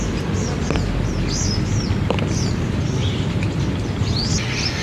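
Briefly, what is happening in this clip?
Steady rain falling on foliage.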